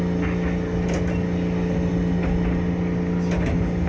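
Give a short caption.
Streetcar in motion, heard from inside the car: a steady electrical hum from its equipment over a running rumble, with scattered sharp clicks and knocks from the wheels on the track.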